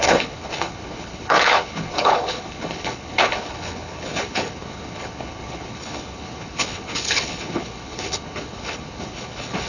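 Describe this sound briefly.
Cured fiberglass laminate being peeled off a surfboard's EPS foam deck: irregular crackling and tearing.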